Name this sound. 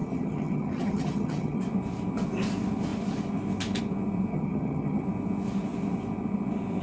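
room tone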